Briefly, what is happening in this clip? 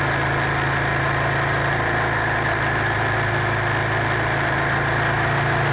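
2019 Suzuki V-Strom 650's 645 cc V-twin engine running steadily at a constant cruising speed, heard close up from a camera on the front crash bars.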